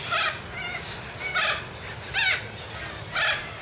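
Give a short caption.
Cockatoo calling: short, harsh screeches repeated at irregular intervals, some much louder than others.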